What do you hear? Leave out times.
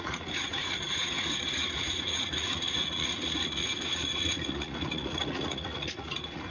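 Drill press boring into a forged steel handle.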